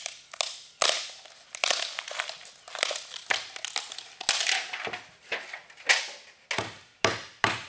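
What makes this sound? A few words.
breaking pitch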